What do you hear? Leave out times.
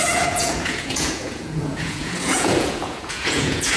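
A quiet lull in a stone church between chants: faint, scattered sounds, a few of them short voice-like notes.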